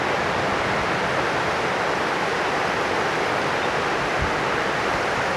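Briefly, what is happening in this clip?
Mountain river rushing, a steady, unbroken sound of flowing water.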